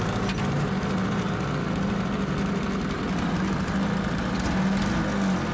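212cc 6.5 hp Honda-clone single-cylinder four-stroke engine running steadily, out of the water with no load on the jet unit, vibrating hard on its mount in the boat.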